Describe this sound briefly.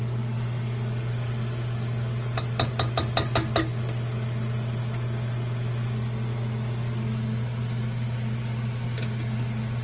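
Stovetop cooking: a steady low hum over the bubbling of pots on the boil.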